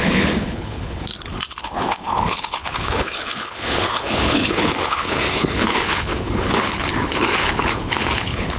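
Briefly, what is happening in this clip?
Harvest Snaps green pea and black bean snack crisps being bitten and chewed close to the microphone: a dense run of sharp, irregular crackling crunches.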